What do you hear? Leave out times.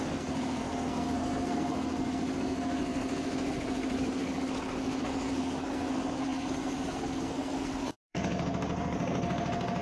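Engine of a wooden motor boat running steadily under way, a loud continuous drone.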